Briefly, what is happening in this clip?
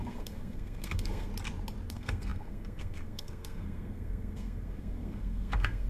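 Computer keyboard keystrokes, irregular and scattered.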